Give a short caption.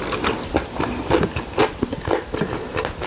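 Close-miked chewing of a mouthful of bibimbap, with wet mouth clicks at irregular intervals. A wooden spoon scrapes the glass bowl as the next spoonful is scooped up.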